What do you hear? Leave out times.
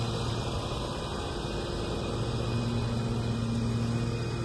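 Exmark Turf Tracer 48-inch walk-behind mower's engine running as it mows toward the listener.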